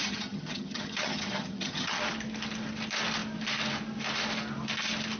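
Box cutter slitting open the cells of a plastic blister pack of hardware: a string of irregular crinkling, crackling plastic sounds and small metal parts clicking inside, roughly two a second.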